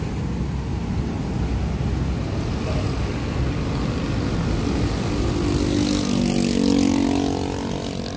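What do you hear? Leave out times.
Steady road traffic.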